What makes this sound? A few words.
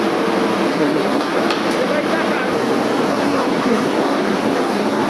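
factory machinery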